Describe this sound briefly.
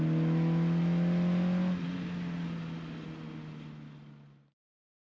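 K-swapped Honda Civic's inline four-cylinder engine heard from inside the cabin while driving.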